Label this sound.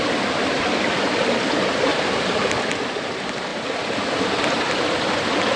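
stream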